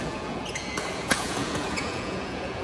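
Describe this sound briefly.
Badminton rally: sharp racket strikes on the shuttlecock.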